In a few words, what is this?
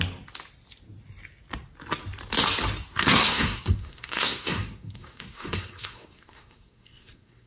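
slime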